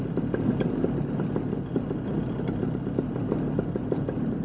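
Moster 185 single-cylinder two-stroke paramotor engine running steadily behind the pilot, a low, even drone.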